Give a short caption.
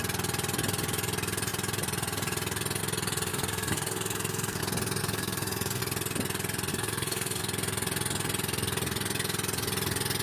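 Engine of a Filipino outrigger boat (bangka) running steadily under way, a steady drone.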